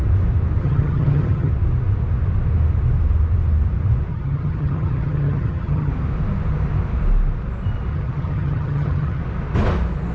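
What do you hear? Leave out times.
Running noise of a Siemens S70 streetcar heard from inside: a steady low rumble of the motors and wheels on the rails, with short whining tones.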